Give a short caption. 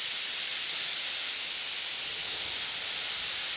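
Gravity-feed airbrush spraying Indian ink, giving a steady hiss of compressed air.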